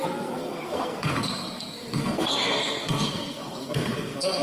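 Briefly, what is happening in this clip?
Basketballs bouncing on a hardwood gym floor during play, with players' voices calling out indistinctly, echoing in a large hall.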